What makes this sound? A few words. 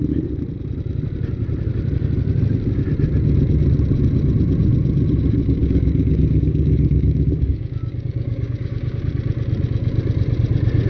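motorcycle engine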